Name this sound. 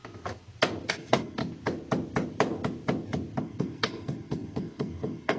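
kitchen knife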